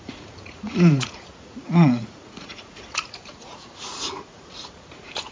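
Close-up mouth sounds of a person eating fried fish: wet chewing and lip smacks, with two short falling vocal sounds about a half and one and a half seconds in, as the hot piece is worked around the mouth.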